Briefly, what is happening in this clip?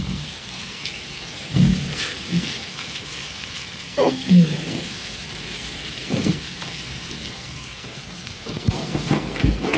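Steady rain falling, an even hiss.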